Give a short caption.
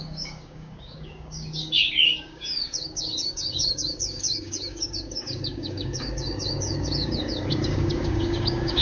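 Caged white-eye singing: long runs of rapid, high, quickly falling twittering notes, with short pauses between phrases.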